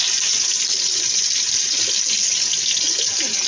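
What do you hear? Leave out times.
Onions frying in hot oil in an aluminium pot over a wood fire: a steady sizzle with many small pops and crackles.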